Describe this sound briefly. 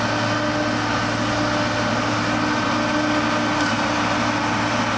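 Motor grader's diesel engine running steadily under load as its scarifier rips up the old gravel road surface.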